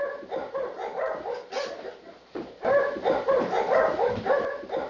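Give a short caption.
Dogs barking and yelping in rapid, continuous bursts.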